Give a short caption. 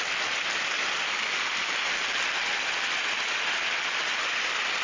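Crowd applauding.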